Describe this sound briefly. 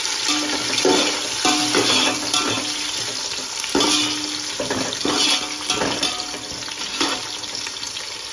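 Sliced onions and green chillies sizzling in hot oil in an aluminium pot, stirred with a slotted metal spoon.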